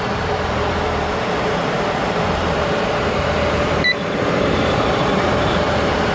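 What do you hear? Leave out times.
Dell PowerEdge 2300 server's cooling fans running flat out, a steady loud rush of air with a constant hum.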